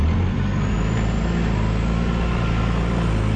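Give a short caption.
Off-road 4x4's engine running at low revs while the vehicle creeps and turns over grass, heard from inside the cab: a steady low drone that shifts slightly in pitch.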